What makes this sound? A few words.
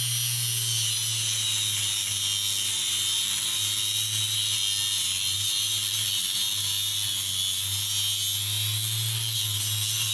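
angle grinder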